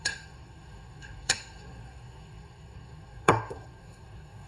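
Glassware clinking three times, a glass graduated cylinder knocking against a glass beaker as hydrochloric acid is poured from it; the last clink is the loudest and rings briefly. A low steady hum from the running magnetic stirrer sits underneath.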